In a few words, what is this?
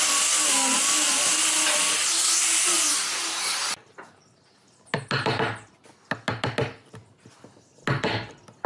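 sander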